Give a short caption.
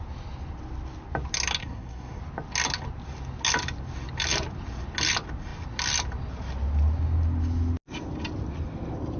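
Hand socket ratchet clicking as it is swung back and forth to undo the ball joint bolts on the lower control arm.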